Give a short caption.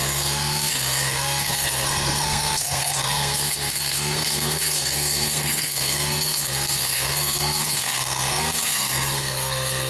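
Honda GX four-stroke brush cutter running at high throttle while its blade cuts through overgrown weeds and brush. The engine note sags slightly and recovers as the blade takes load, and the loudness rises and falls with each swing.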